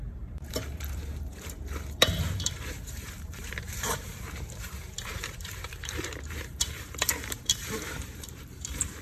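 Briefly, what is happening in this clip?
Wooden spoon knocking and scraping against a stainless steel bowl while salad ingredients are added and tossed.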